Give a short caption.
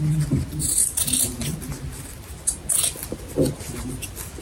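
Fabric shears cutting through satin dress fabric.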